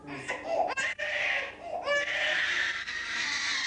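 A baby crying hard, the cries breathy and strained, in short bursts that run together.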